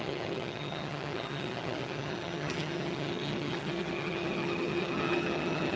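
City street traffic at night: a steady wash of motorbike and car engines and tyres passing below, with a thin whine rising slightly in the second half.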